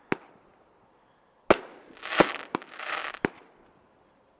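Aerial firework shells bursting overhead. A sharp bang comes just after the start, then, under two seconds in, a run of four more over about two seconds, the first two the loudest, with a hissing spread of sound between them.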